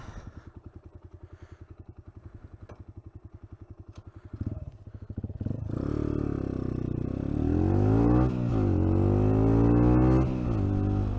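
Pulse Adrenaline 125's single-cylinder four-stroke engine idling with a fast, even beat, then a brief clatter about four seconds in. It pulls away, the engine note climbing in pitch, dropping back at a gear change, climbing again, then holding steady at a cruise with wind rush.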